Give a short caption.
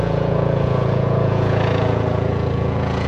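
Police helicopter flying overhead.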